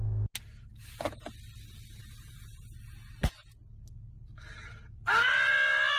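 A young man screaming loudly for about a second and a half near the end, the pitch jumping up at the start. Before it come the last moments of water splashing, cut off abruptly, and a few sharp clicks.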